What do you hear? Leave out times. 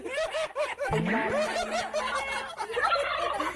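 Domestic turkey calling over and over, short rising-and-falling calls in quick succession.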